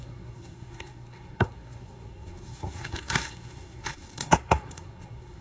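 Plastic cling wrap crinkling as it is peeled off a glass mixing bowl, with a few sharp clicks, two of them close together near the end.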